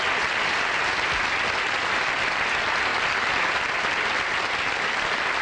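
Studio audience applauding steadily.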